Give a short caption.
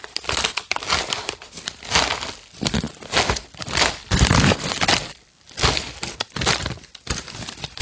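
Cardboard snack case being opened and a hand rummaging through the plastic rice-cracker snack bags inside, giving irregular bursts of tearing, rustling and crinkling.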